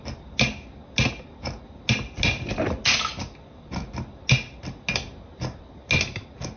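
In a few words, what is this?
toy cars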